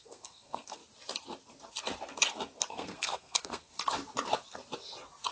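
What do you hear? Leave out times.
Two people eating rice and fried vegetables by hand: close-miked chewing with frequent wet mouth smacks and crunches, irregular and continuous, along with fingers working the rice on steel plates.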